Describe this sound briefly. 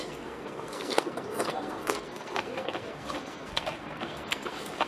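Eating at the table: many small clicks and clinks of utensils against bowls and the pot, with chewing, over a steady low hiss.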